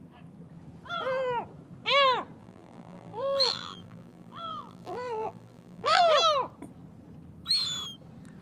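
Black-tailed gulls calling: about seven short calls, each rising then falling in pitch, two overlapping about two-thirds of the way through.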